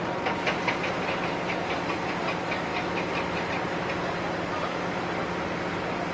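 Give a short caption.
Heavy diesel construction machinery running: a Cat 352F excavator and a wheel loader working.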